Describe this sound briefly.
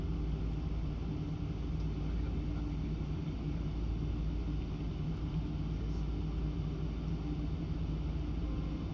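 Steady low rumble and hum inside the cabin of a Boeing 777-300 airliner on the ground just after landing, from its idling engines and the cabin air system, with a few faint clicks.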